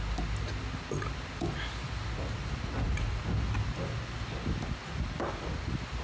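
Xiangqi (Chinese chess) pieces being picked up and set down on the board: a handful of sharp, irregularly spaced clicks and taps, the loudest about five seconds in.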